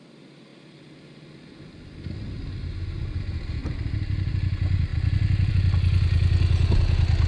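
Dual-sport motorcycle approaching on a dirt track, its engine faint at first and growing steadily louder as it rides up close.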